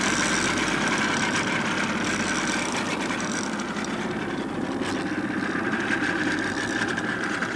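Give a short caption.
Boat engine running steadily at low speed.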